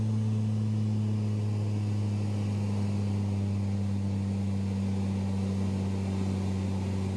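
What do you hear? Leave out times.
The Saab 2000's Rolls-Royce AE 2100 turboprops and six-blade propellers are heard from inside the cabin during the climb: a loud, steady propeller drone with a strong low hum.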